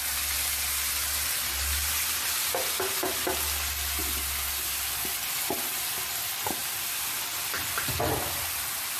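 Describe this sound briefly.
Freshly added diced raw potatoes frying in hot oil in a non-stick frying pan, an even sizzle as they are stirred with a wooden spoon.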